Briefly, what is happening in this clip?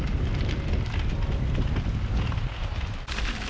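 Tyres of a Brompton folding bike rolling over gravel, a steady crackling crunch mixed with wind rumble on the microphone.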